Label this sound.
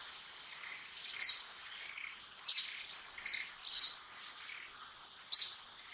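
bird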